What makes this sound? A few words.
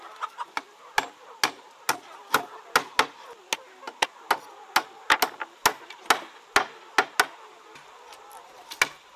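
hammer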